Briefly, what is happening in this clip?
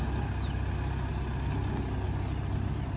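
Diesel engines of a JCB 3DX backhoe loader and a Mahindra 575 tractor running steadily, with a few short clanks.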